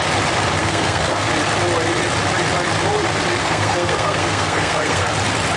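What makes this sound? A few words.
dragster engine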